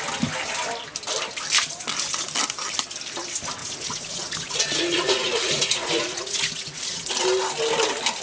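Scales being scraped off a tilapia against the edge of a bonti blade: a continuous run of quick, scratchy strokes. A wavering pitched sound comes in over it from the middle to near the end.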